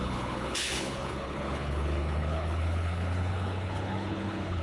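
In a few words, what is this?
engine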